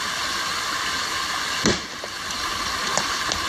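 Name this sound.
clicks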